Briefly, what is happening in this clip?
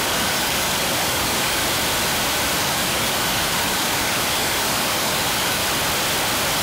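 Liquid-propellant rocket engine, the 7-tonne-class test model for the Korean launch vehicle, firing at steady thrust during a hot-fire test: a loud, even rushing roar with no change in level.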